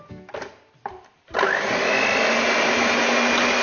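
Electric mixer switched on about one and a half seconds in, beating a thin cake batter, its motor whine rising briefly as it spins up and then running steadily. A few light knocks come before it starts.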